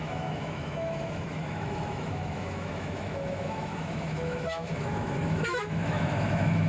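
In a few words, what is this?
vehicle horn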